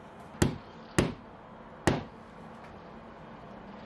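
Three hammer blows driving a nail into a wall, evenly spaced over about a second and a half, with the nail going in easily.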